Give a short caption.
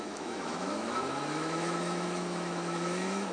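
Car engine accelerating.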